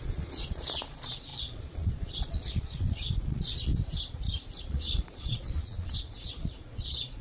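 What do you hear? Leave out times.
Small birds chirping repeatedly in quick, irregular bursts, with a few thin whistled calls, over a low rumble.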